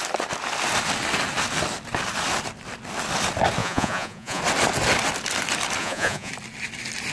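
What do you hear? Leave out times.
Hands rummaging through a cardboard box of foam packing peanuts and tissue paper: crinkling and rustling in bursts with sharp crackles, broken by short pauses.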